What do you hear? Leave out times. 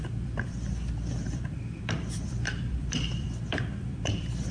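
Wooden rolling pin rolled back and forth over a clay slab, riding on wooden guide strips: a run of light clicks and knocks.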